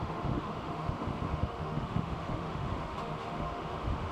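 Steady low rumbling background noise, like a fan or machine running, with a couple of faint ticks near the end.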